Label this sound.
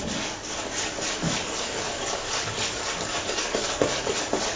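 shaving brush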